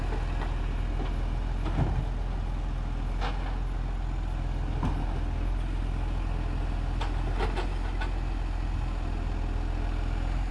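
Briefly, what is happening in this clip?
Side-loading garbage truck running steadily while its automated grab arm empties wheelie bins, with scattered clunks and knocks of bins and lids.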